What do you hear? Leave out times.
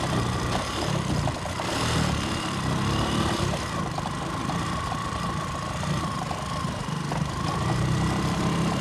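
An engine or motor running continuously.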